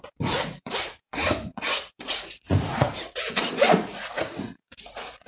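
Farrier's rasp filing a horse's hoof in repeated back-and-forth strokes, about two a second, stopping shortly before the end.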